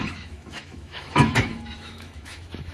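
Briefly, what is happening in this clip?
Steel wheel and tyre pulled off a car's rear hub.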